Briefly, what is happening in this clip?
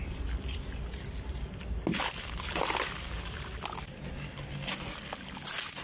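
Wet, gritty sand blocks being crumbled by hand into a bucket of water: crunching and crackling as the soaked blocks break apart, with grit and crumbs splashing and sloshing into the water.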